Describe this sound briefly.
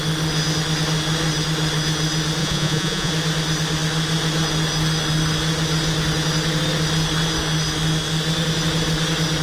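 Electric motors and propellers of a multirotor drone in flight, heard through the camera mounted on the craft: a steady, loud hum with a strong low note and higher overtones.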